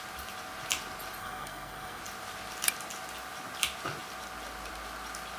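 Shetland sheepdog gnawing on a large dried bone: four sharp clicks of teeth knocking and scraping on the bone, spaced a second or two apart, over a faint steady hum.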